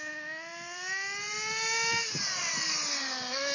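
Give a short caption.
RC buggy's RD Logics .21 two-stroke nitro engine running hard as the car is driven, its high whine rising and falling again and again with throttle and passes.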